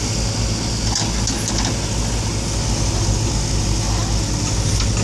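JCB backhoe loader's diesel engine running steadily as the machine swings its arm and bucket, with a few sharp knocks about half a second in and one more near the end.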